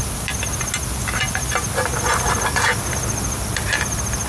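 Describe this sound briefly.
Crickets and other night insects calling steadily.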